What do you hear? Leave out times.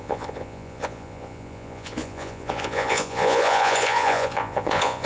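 Spark plug being screwed by hand back into the cylinder head of a Briggs & Stratton 6 hp engine.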